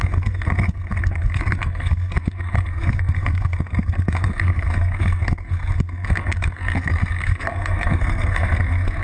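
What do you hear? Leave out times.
Mountain bike riding over a rough dirt trail, heard from a camera clamped to the seat post: a steady low rumble with constant rattling and frequent knocks as the rear wheel runs over bumps.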